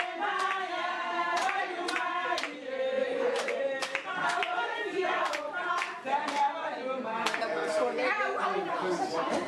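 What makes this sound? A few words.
singing and clapping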